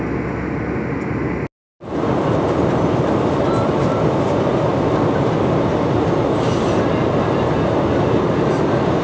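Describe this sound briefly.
Steady cabin noise of an Airbus A320 in flight, the even rumble and hiss of engines and airflow.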